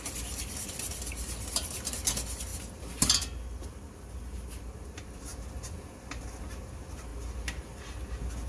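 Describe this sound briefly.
A metal utensil stirring in stainless steel pots on the stove, scraping and clinking against the pot walls.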